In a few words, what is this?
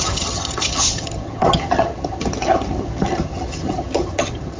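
sprinkles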